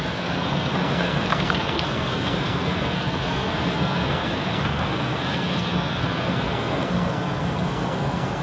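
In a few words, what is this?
rain and wind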